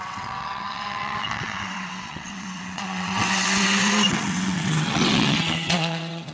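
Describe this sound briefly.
Rally cars at full throttle on a tarmac special stage, in three short clips cut together: each engine revs hard and climbs in pitch, drops at each gear change and climbs again as the car approaches and passes.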